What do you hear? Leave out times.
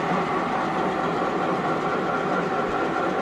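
Mondial Gallic 16 metal lathe running, its motor and geared headstock giving a steady mechanical hum, while the carriage travels along the bed under lead-screw power feed.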